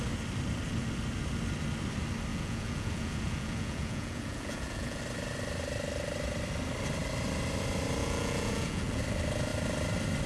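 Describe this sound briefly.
Honda Transalp 700's V-twin engine running under way on a winding road, its note rising and falling with the throttle, under heavy wind noise on the microphone.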